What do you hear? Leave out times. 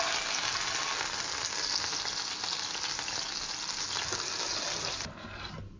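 Chicken breasts frying in oil in a nonstick pan, with a steady sizzle.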